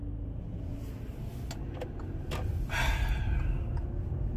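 Car interior noise while driving: a steady low engine and road rumble, with a few light clicks and a brief louder rush about three seconds in.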